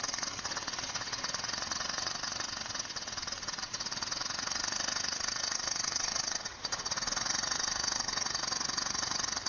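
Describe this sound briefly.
Small brass model steam engine running on compressed air.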